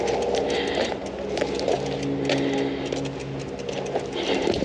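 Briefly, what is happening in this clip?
Creek water splashing and trickling as a bike is taken through a creek, with scattered knocks and rattles.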